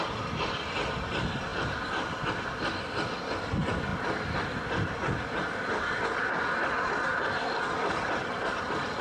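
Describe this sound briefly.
Rebuilt Bulleid Battle of Britain class Pacific No. 34059's three-cylinder steam locomotive exhaust, a steady, quick run of even beats over a hiss of steam as it pulls away with its train.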